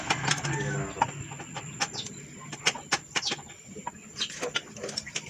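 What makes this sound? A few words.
transmission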